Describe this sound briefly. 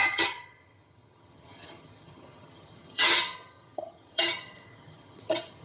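Stainless steel plate clattering and briefly ringing as it is handled on the stove.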